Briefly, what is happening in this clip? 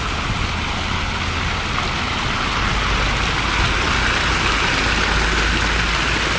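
Small public fountain splashing steadily, water from its jets and spouts falling into a shallow stone basin, with a low rumble underneath.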